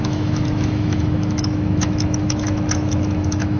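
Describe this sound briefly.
Light metallic clicks and ticks of a spark plug socket, extension and ratchet turning new spark plugs down into the cylinder head, over a steady background hum.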